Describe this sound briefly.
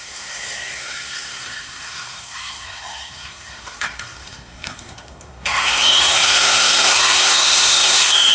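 Corded circular saw cutting through the tops of pressure-treated wooden fence posts.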